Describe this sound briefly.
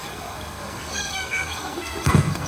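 A football being kicked and bouncing on an artificial-turf pitch, heard as a series of sharp thuds.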